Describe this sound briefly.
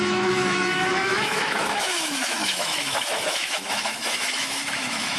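Motorcycle engines running.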